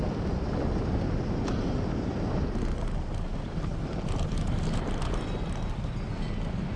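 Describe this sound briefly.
Steady wind buffeting the microphone of a camera on a bicycle coasting fast downhill, a low rumbling rush, with a few faint ticks.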